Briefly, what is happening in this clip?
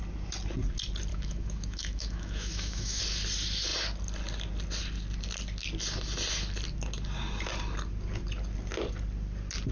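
Close-miked chewing and biting of fried chicken lollipops, with scattered wet smacks and sharp crunchy clicks, over a steady low hum.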